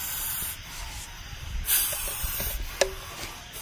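Young Russell's viper hissing in repeated breaths, each hiss about half a second to a second long: a defensive warning. A light tap comes about three seconds in.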